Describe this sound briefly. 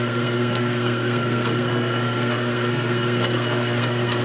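Metal lathe running steadily while a tap is fed under power into the spinning steel workpiece, cutting internal threads. A steady hum with a few constant tones, and light scattered ticks.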